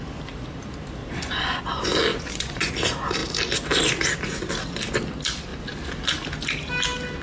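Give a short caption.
Close-up sounds of eating whole raw red shrimp.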